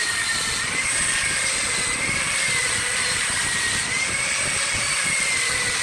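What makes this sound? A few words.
angle grinder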